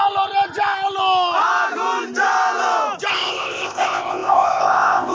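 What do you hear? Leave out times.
A crowd of men shouting political slogans in unison, loud and continuous, in short repeated phrases.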